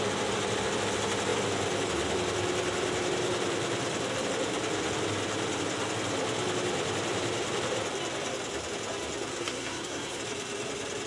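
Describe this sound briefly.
Several multi-needle embroidery machines stitching at once.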